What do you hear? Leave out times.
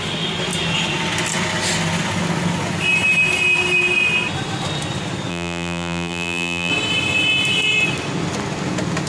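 A few sharp clicks of plastic printer parts being handled inside an open inkjet printer.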